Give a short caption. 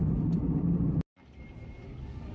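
Steady low drone of an airliner cabin in flight.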